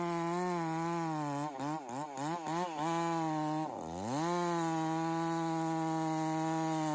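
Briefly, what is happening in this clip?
Two-stroke chainsaw cutting through a large pine log at high revs, its pitch sagging and recovering as the chain loads up in the cut.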